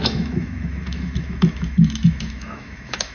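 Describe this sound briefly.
Irregular small clicks and taps of tools and phone parts being handled during a smartphone reassembly.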